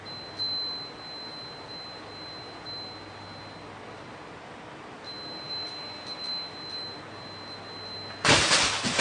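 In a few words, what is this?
crinkle toy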